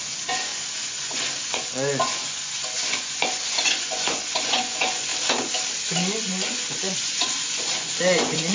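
Fried rice sizzling in a steel wok on a gas burner while a metal spatula and spoon stir and scrape it, with frequent clinks of metal on the wok.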